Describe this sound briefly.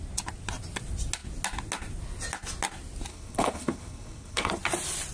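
Irregular metal clicks, scrapes and knocks of a screwdriver working at a lock that is stuck fast, with a few louder knocks.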